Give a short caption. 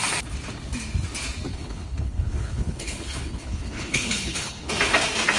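A low car-cabin hum.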